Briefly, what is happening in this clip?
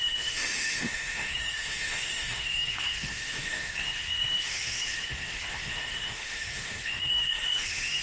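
Tropical forest ambience: a steady high insect drone, with a short high call repeated over and over, and faint taps and rustles from clearing the ground by hand.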